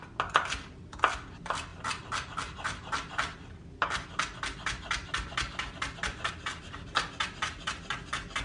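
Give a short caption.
Chef's knife chopping celery on a wooden cutting board.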